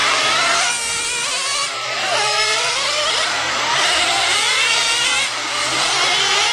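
Small engines of radio-controlled race cars running on the track: several high-pitched engine notes rising and falling as the cars accelerate, brake and pass, with brief dips in loudness twice.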